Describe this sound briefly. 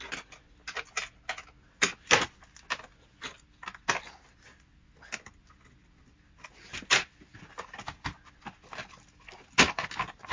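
Hand work in a car engine bay: scattered clicks, clunks and knocks of plastic housings and tools as the airbox is unclipped and lifted out and the battery area is cleared.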